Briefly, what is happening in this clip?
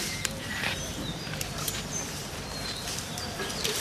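Small birds chirping now and then, with short rustles and snaps of neem leaves and flower stalks being picked by hand.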